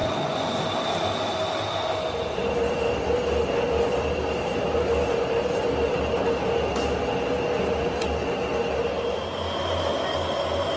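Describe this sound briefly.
Metal lathe running, its cutting tool turning and threading a steel crane hook shank, with a steady whine from the cut over a low machine hum.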